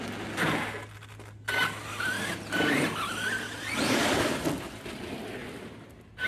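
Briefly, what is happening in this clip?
HPI Savage XL Flux electric RC monster truck driven in about a dozen short bursts of throttle, with brief high squeals among them. It is being run to test its newly replaced front ring and pinion.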